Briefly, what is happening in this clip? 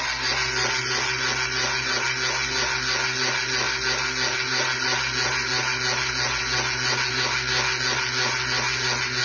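Small battery-powered electric motor and plastic gearbox of a Tamiya Flying Seagull display kit running steadily, driving the crank that flaps the seagull's wings.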